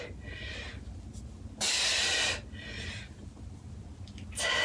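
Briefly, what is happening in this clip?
A person's heavy breathing during kettlebell goblet squats.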